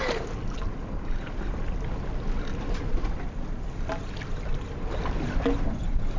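Loud low wind rumble on the microphone over water washing along the side of a drifting boat, with brief faint voices twice.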